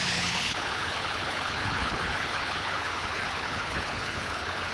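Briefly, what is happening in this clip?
Road traffic on slushy winter roads: first the low, steady hum of idling truck engines in stopped traffic.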